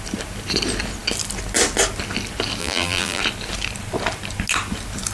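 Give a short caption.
A person eating close to a microphone: chewing and biting pieces of chicken, with irregular crunches and wet clicks.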